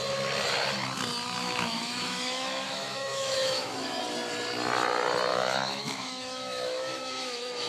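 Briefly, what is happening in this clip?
Align T-Rex 700 Nitro RC helicopter flying manoeuvres: its two-stroke glow engine and rotor run at high revs, the pitch wavering up and down as it turns and passes.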